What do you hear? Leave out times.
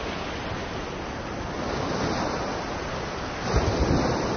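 Small surf breaking and washing up over the sand.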